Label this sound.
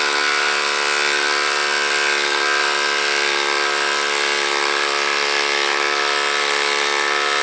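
impact driver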